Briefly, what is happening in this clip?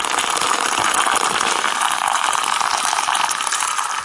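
Water poured from a Jetboil cooking cup into a foil-lined dehydrated meal pouch.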